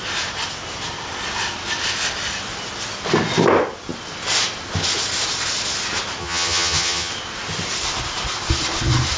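Blue paper shop towel rubbing and wiping across oiled cherry wood boards, buffing off the excess walrus oil finish. A single louder knock comes about three seconds in.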